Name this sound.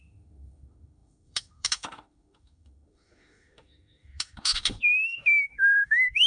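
songbird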